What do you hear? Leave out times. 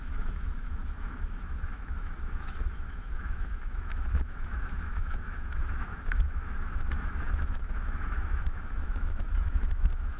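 Wind buffeting the microphone of a handlebar-mounted camera on a mountain bike being ridden fast over dirt and pavement.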